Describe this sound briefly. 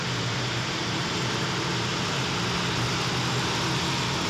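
Versatile 550 four-wheel-drive tractor's Cummins six-cylinder diesel engine running steadily as the tractor drives past.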